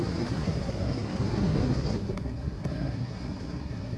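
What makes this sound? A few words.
rc airplane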